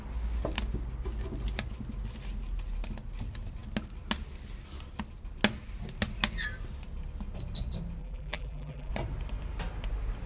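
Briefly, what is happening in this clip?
Oak and chestnut wood fire crackling and popping in a steel-drum firebox, with irregular sharp cracks throughout over a steady low rumble.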